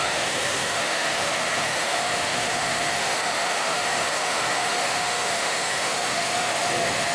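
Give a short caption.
Steady, loud rushing of water through the cave, an unbroken hiss with no pause.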